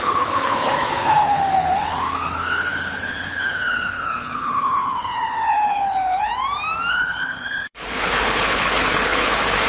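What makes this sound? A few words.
siren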